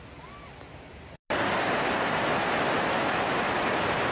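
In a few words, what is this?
river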